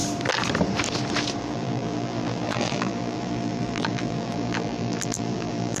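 A steady mechanical hum from a running motor, with scattered sharp clicks and knocks from the phone being handled.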